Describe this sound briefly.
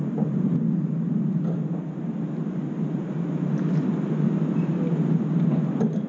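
Steady low rumble of urban outdoor background noise, like distant traffic around apartment blocks, with a few faint ticks.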